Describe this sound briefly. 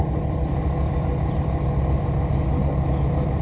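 Flatbed tow truck's engine running steadily.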